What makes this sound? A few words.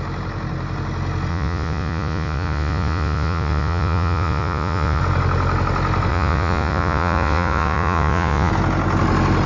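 tractor engine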